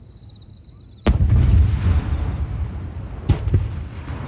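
Aerial firework shell bursting: a loud bang about a second in with a long rumbling echo, then two sharper bangs in quick succession about two seconds later.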